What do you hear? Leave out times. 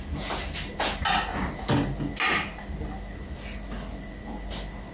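Handling clatter of a food processor's plastic lid and a metal spoon against the processor bowl.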